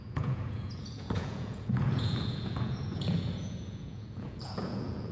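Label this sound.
basketball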